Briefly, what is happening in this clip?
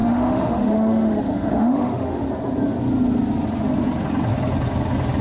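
Beach buggy's engine running with short bursts of revs as the car moves off on wet concrete, its rear wheels spinning for grip.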